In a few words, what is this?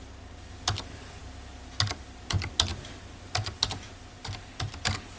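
keyboard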